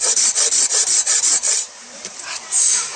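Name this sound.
hand saw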